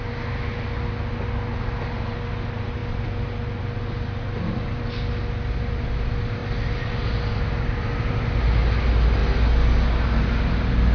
Sec., Yuanshan Rd., Yuanshan Township - Traffic Sound
Traffic Sound, At the roadside, In front of the convenience store
Sony PCM D50+ Soundman OKM II
Yilan County, Taiwan, 25 July